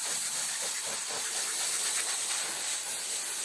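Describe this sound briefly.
High-pressure washer jet hissing steadily as it blasts mud off a truck's front tyre and steel wheel rim, the sound flickering as the spray moves across the wheel.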